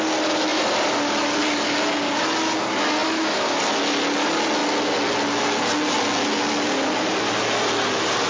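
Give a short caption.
A field of dirt modified race cars running laps on an oval track.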